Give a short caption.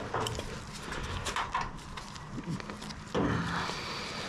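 Hand tools working screws out of a microwave oven's sheet-metal housing: scattered small clicks, clinks and scrapes of a security Torx key and a screwdriver on the screws and casing.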